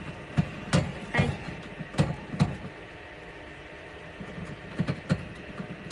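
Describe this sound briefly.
Irregular clicks and knocks on a plastic hamster cage as the hamster clambers on it and a hand reaches in.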